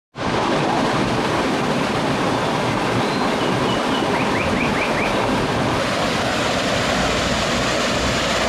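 A creek rushing steadily, a constant even sound of flowing water with no break.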